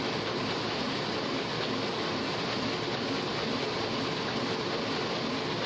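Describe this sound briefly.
Heidelberg single-colour offset printing press running steadily, its rollers, cylinders and sheet feed making a loud, even, fast mechanical clatter.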